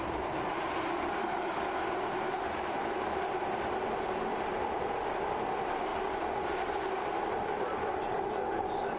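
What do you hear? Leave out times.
BART train running through a tunnel, heard from inside the passenger car: steady, unbroken noise from the wheels, rails and car.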